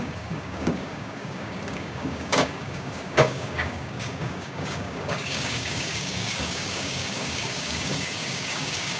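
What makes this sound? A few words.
spoon and pot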